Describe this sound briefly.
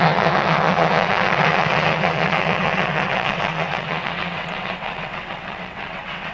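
Three-cylinder class 44 freight steam locomotive working hard under a heavy 2000-tonne freight train on its load test run, its exhaust chuffing in a rapid steady beat with the train rolling behind.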